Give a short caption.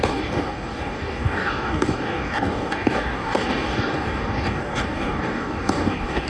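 Tennis rally: sharp pops of racket strings striking the ball.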